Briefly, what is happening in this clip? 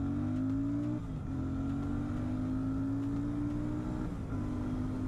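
Royal Enfield Super Meteor 650's parallel-twin engine at full throttle in a 0–100 km/h run.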